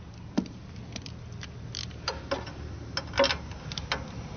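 Irregular metallic clicks and ticks of hand tools at a lawn tractor's V-twin engine: pliers pulling off a spark plug wire, then a socket wrench fitted onto the spark plug and worked to loosen it, over a low steady hum.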